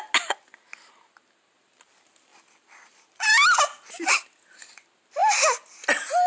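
A baby coughs: about four short coughs in quick succession, then a few brief vocal sounds and a long, falling whimpering cry near the end.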